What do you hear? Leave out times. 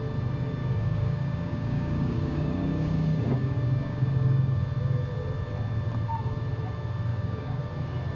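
Cooling fan of an Ingco inverter welding machine running steadily while the machine is powered on: several steady tones over a low rumble that swells and fades.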